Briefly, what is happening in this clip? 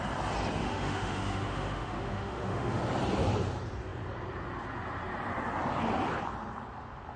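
A convoy of four-wheel-drive SUVs and pickup trucks driving past one after another, each engine and tyre noise swelling as it approaches and fading as it goes. There are about seven pass-bys.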